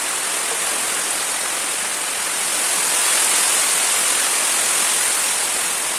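Steady rushing noise, like rain, running water or recording hiss, with no distinct knocks or other events; it swells slightly in the middle.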